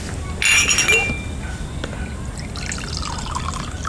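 A drinking glass clinks against a hard surface about half a second in, then water is poured into the glass.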